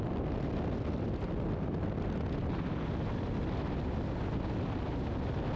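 Loud, steady wind noise buffeting the camera microphone: a continuous rush, heaviest in the low end, with no distinct engine note.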